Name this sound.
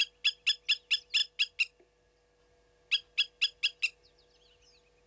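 lapwing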